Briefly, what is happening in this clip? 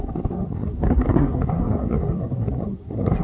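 Wind buffeting the microphone: a rough, gusting rumble strongest at the low end.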